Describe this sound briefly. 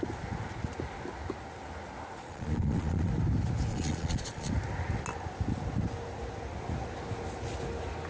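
Wind buffeting the microphone outdoors.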